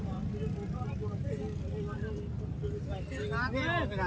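Busy street market background: a steady low rumble of motorcycle and auto-rickshaw engines under faint, distant voices, with a short rising-and-falling call near the end.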